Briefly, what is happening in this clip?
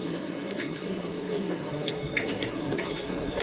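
Steady low roar of a propane camp-stove burner heating a frying pan, with light clicks as the pan is handled.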